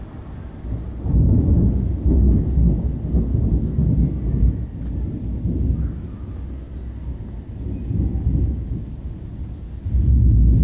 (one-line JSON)
{"title": "takasaki, kaminakai, thunderstorm", "date": "2010-07-26 09:22:00", "description": "a thunderstorm coming up on a hot summers day afternoon. mild wind cooling down the heat a bit.\ninternational city scapes - social ambiences and topographic field recordings", "latitude": "36.31", "longitude": "139.03", "altitude": "90", "timezone": "Asia/Tokyo"}